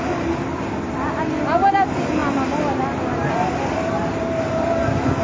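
Voices shouting over a steady engine-like rumble, with the loudest shout about one and a half seconds in.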